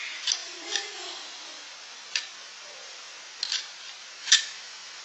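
Mostly quiet, with five or six faint, sharp clicks scattered through it. Near the end comes a sharp breath drawn in through the mouth.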